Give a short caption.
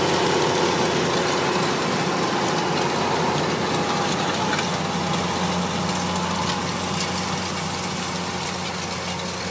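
Challenger tracked tractor's diesel engine running steadily under load while pulling a seed drill.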